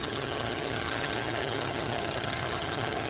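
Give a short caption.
Stump grinder's engine running steadily while its toothed cutter wheel grinds into an oak stump, spraying wood chips.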